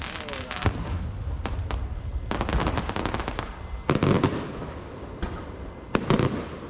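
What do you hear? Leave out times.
Aerial fireworks going off: irregular sharp bangs from shell bursts.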